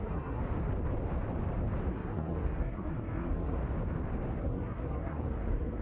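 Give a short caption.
Steady road and traffic noise from a car driving in city traffic, an even rumble with no sudden events.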